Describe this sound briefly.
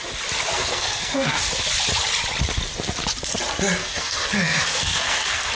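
Ice water sloshing and splashing in a bathtub as a man settles into it, with clicks of ice and water against the tub. Several short breathy sighs and gasps are heard, his breathing caught by the shock of the ice-cold water.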